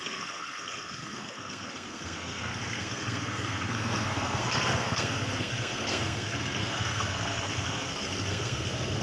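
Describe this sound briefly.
Chilli fritters in batter sizzling in hot oil in an iron kadai, with a steady low rumble underneath.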